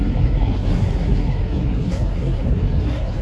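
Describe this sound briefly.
Loaded coal hopper cars of a freight train rolling slowly past, a steady low rumble heard through the windshield of a car.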